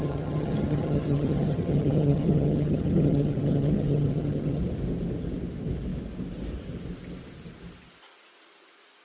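Long roll of thunder over steady rain, swelling about two and a half seconds in and then dying away. The low rumble stops about eight seconds in, leaving only faint rain.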